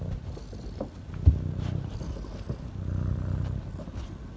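A cat purring, a faint low rumble, with a few light knocks and one sharper thump about one and a half seconds in.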